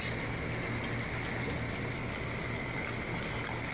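Sliced onions deep-frying in hot oil in a steel pan: a steady, even sizzle and bubbling.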